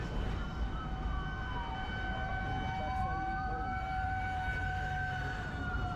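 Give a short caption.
An emergency-vehicle siren wailing slowly.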